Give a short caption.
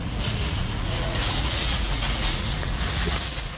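Open-air background noise: a steady low rumble with a faint high hiss.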